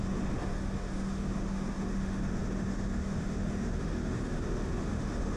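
KTM motorcycle engine running at a steady cruise while riding, its even hum under a continuous rush of wind and road noise.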